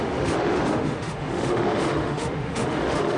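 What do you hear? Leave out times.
New Holland small square baler running off the tractor's PTO.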